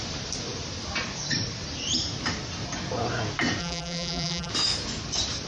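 Scattered small metal clicks and taps of front brake pads and caliper hardware being fitted by hand, with a sharper click a little past halfway, over a steady low hum.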